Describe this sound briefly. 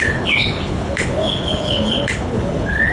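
Spotted dove (tekukur) cooing.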